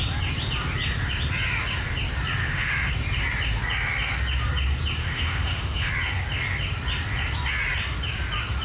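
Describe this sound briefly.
Birds calling and chirping along a forest creek, crows cawing among them, with many short calls scattered throughout. A steady low rumble runs underneath.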